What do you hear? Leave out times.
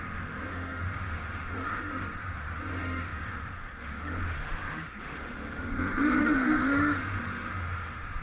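Honda dirt bike engine running under load, its pitch rising and falling several times as the throttle is worked over the rough trail, with wind buffeting the helmet-mounted microphone and the bike rattling over bumps.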